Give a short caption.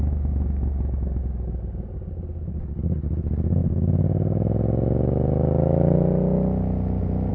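2015 Yamaha MT-07's 689 cc CP2 parallel-twin engine running through a full race exhaust while the bike is ridden.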